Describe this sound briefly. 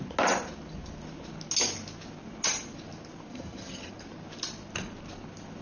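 Close-up sounds of eating chicken curry and rice by hand: about ten irregular wet smacks and clicks of chewing, with fingers squishing rice on the plate.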